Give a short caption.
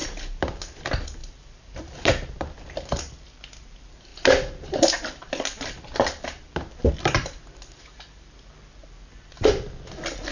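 Hands squishing and pressing green pudding water slime, making irregular wet clicks and pops.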